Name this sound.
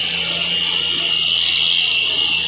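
truck engine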